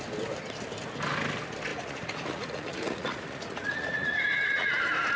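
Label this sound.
horse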